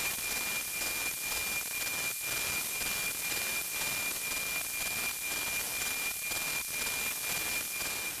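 NOAA weather satellite APT signal as demodulated audio from a software-defined radio: loud static hiss with a steady high tone running through it, the satellite's 2400 Hz image subcarrier, and faint regular ticks.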